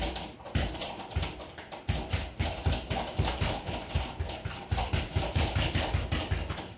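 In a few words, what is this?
punching bag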